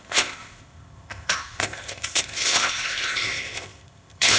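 Hard plastic clicks and clacks of a Take-n-Play Train Maker toy play set's mechanism, then a rattling rush near the end as a die-cast toy engine rolls out along the plastic track.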